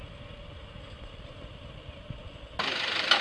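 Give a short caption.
Low rumble of a passenger train moving away along the track. After a sudden change, a military utility vehicle's engine is idling.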